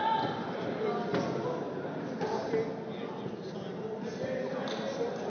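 Boxing crowd talking and calling out in a large echoing hall, with a few faint thuds.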